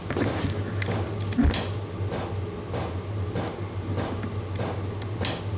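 Chinese 12-volt diesel air heater running: a steady low hum with its fuel pump ticking evenly, about three ticks every two seconds. A single heavy thump sounds about one and a half seconds in.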